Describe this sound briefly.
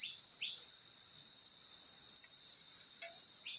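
Insects calling: a steady high-pitched buzz.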